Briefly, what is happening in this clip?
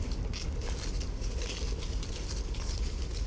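Footsteps crunching and rustling through dry grass and fallen leaves, over a steady low rumble on the microphone.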